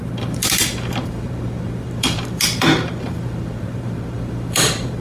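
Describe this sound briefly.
A click-type torque wrench being worked on a bolt.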